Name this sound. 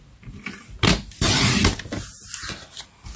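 paper trimmer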